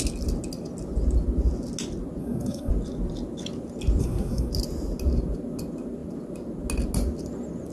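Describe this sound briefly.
Scattered small metallic clicks and clinks of a steel link bracelet being handled and fitted to a watch case with a spring bar tool, over a low handling rumble.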